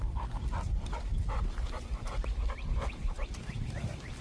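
Young XL American Bully dog panting in quick, regular breaths while on a walk, with a low rumble underneath.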